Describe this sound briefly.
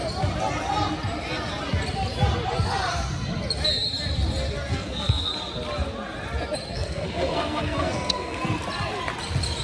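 Basketball game in play on a hardwood gym court: a ball bouncing and dribbling, with players' and spectators' voices throughout, echoing in a large hall.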